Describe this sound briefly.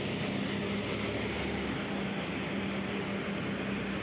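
Busy street traffic: vehicle engines running with a steady hum under the noise of passing cars and buses.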